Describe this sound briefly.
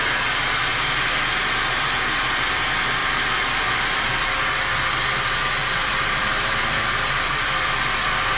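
Steady, loud hiss of a vacuum motor pulling suction through a homemade jar-and-tube fluid vacuum, drawing old power steering fluid out of the reservoir.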